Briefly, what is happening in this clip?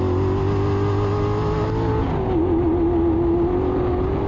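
Off-road race car's engine heard from on board, pulling hard from a standing start on a dirt track.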